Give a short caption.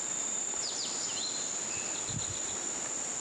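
Summer insects singing.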